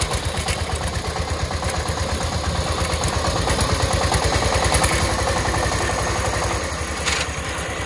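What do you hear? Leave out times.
Single-cylinder diesel engine of a two-wheel power tiller running under way.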